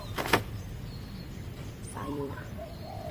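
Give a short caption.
Rustling and snapping of grass and leafy weeds being pulled and handled by hand, in irregular bursts.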